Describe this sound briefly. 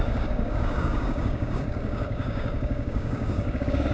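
Kawasaki KLR650 motorcycle's single-cylinder engine running steadily as the bike rides along, heard from the rider's position.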